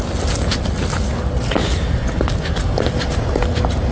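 Footsteps of a person walking, a few light irregular taps starting a little under two seconds in, over a low steady rumble.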